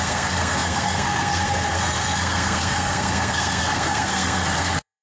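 Ford Model A truck engine idling steadily, a low even hum, which cuts off suddenly near the end.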